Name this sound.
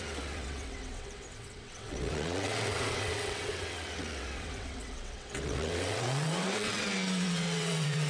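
car exhaust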